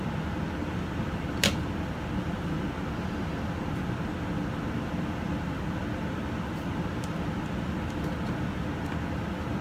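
Plastic figure parts handled and fitted together over a steady background hum: one sharp click about one and a half seconds in, then a few faint ticks later on.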